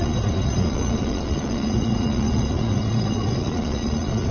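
Taiwan Railway EMU3000 electric multiple unit standing at the platform, its onboard equipment giving a steady hum with a low drone and several thin high tones.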